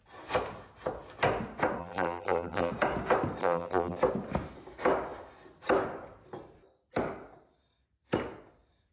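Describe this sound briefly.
Chisel being struck to chop away waste from a green oak tenon, trimming it to depth.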